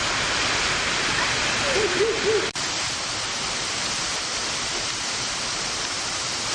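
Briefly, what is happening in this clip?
Steady rushing hiss like falling water or static, even throughout.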